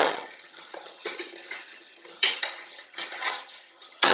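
Metal hand tool clinking and knocking against the bolts along the flange of a fiberglass wing mold during demolding: five or so sharp, irregular knocks, each with a short ring.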